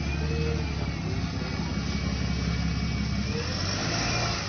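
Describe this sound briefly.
Double-decker bus engine running as the bus pulls away and drives close past, with a high whine that wavers in pitch.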